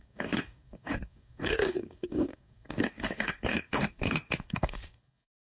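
A container lid being handled and worked: a run of irregular clicks, knocks and short scrapes, with a faint ring under the later ones, stopping about four and a half seconds in.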